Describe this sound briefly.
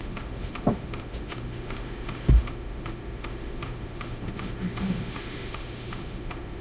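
Handling a trading card and slipping it into a rigid plastic toploader: a few faint scattered clicks and taps.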